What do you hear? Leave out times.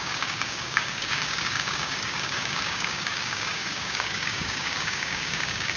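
Heavy downpour: a steady hiss of rain on a paved courtyard, with water pouring off a roof edge and splashing onto the tiles.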